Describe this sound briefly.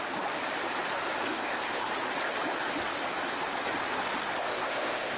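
Running water of a small stream, a steady, even rush with no let-up.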